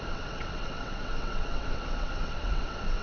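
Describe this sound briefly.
Steady hiss of workshop room tone, with a few faint, steady high-pitched tones running through it.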